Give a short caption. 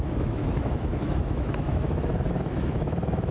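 Wind buffeting the phone's microphone outdoors: a loud, steady low rumble with no clear engine or voice above it.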